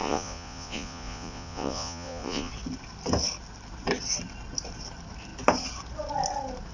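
Wooden spatula stirring chicken, potatoes and carrots in a nonstick frying pan, with irregular light knocks of the spatula against the pan.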